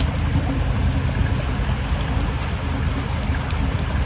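A steady low rushing noise with no distinct events.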